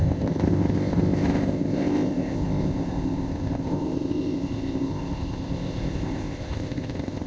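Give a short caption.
Yamaha WR450F dirt bike's single-cylinder four-stroke engine running under way on a dirt trail, its note rising and falling with the throttle.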